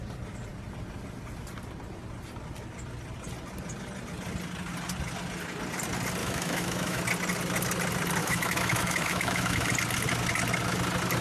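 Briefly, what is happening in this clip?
Nissan dCi turbo-diesel engine idling steadily.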